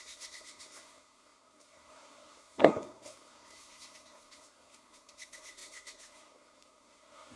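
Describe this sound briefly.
Kitchen prep work.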